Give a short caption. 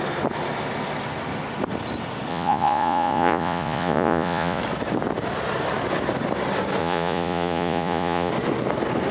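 Convoy of heavy trucks driving past, diesel engines pulling and tyres on the road, with one engine rising in pitch as it accelerates.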